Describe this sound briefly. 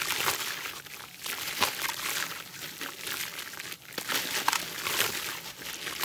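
Dried red-dirt blocks crumbled by hand into a basin of water: gritty crunching of the dirt with sloshing, and grains pouring and trickling into the water, in repeated waves.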